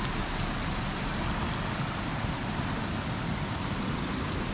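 Water rushing steadily over a concrete river weir and churning through the fish-ladder channels, a constant even rush.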